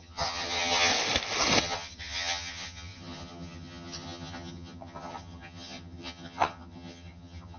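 Packing tissue paper crinkling and rustling as the backpack is handled and its flap opened. It is loudest for about a second and a half near the start, then softer rustling with a few light knocks.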